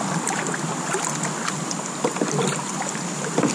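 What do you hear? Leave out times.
Kayak paddling: the paddle dipping into calm water with soft splashes and drips, and scattered light knocks and clicks.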